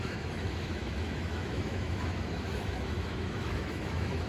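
Tank cars of a long freight train rolling past, a steady rumble of steel wheels on rail.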